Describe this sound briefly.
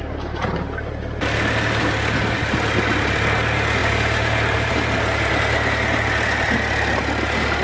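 International B414 tractor's diesel engine running steadily, running on used cooking oil instead of diesel, while pulling a rear blade that scrapes along a gravel track.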